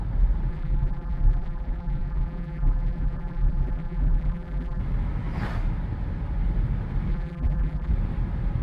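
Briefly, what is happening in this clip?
Jeep Wrangler driving with the windows down: steady wind buffeting and road noise over a deep, low rumble.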